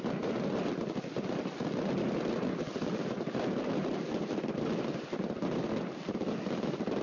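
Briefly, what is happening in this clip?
Daytime fireworks.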